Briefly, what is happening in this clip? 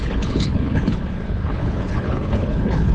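A fishing boat's motor running steadily at trolling speed, a low even hum under a rumble of wind and water, with a few faint clicks.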